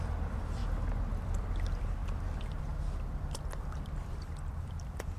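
Water sloshing around an angler's waders as he wades in shallow water, over a steady low rumble, with scattered small ticks and drips.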